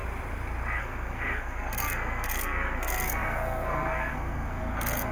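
Outdoor ambience: a steady low rumble, with four short, harsh animal calls spread through the middle and near the end.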